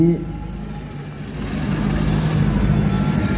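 Race pickup truck engines running as the trucks roll slowly forward, the engine sound growing louder from about one and a half seconds in.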